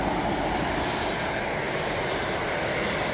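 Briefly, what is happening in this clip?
Express passenger train hauled by a ChS7 electric locomotive passing at speed.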